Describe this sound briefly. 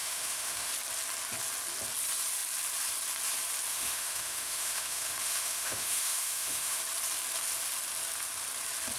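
Onion-tomato masala and freshly added ground spices sizzling in hot oil in a nonstick frying pan, being fried (bhuna) while a spatula stirs it. The sizzle is quieter.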